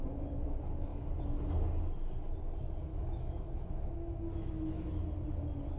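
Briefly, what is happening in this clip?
Liebherr LHM 550 mobile harbour crane machinery heard from the operator's cab while it hoists and slews a container: a steady low drone under a whining tone.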